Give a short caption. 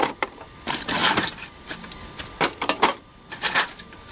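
Demolition of a camper's rotten wooden floor: an irregular run of knocks, cracks and thuds as boards and flooring are broken and pried up, with pieces thrown out into a steel trailer.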